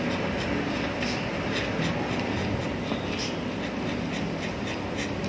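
Pen writing by hand on a paper workbook page: faint, irregular scratching of short pen strokes.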